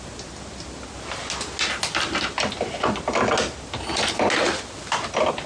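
Scattered light clicks and taps as a cordless drill and screw are set against a metal cabinet hinge on the vanity frame and the hinge is handled. The drill motor is not running.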